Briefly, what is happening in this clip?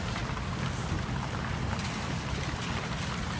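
Steady low rumble of street traffic on a wet road.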